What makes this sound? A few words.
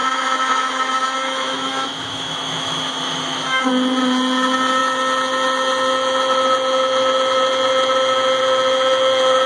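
CNC router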